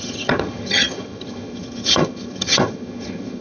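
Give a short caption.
Chef's knife slicing and dicing peeled apples on an end-grain wooden cutting board: about a dozen separate, unhurried cuts, each a short crisp slice ending in a knock of the blade on the wood.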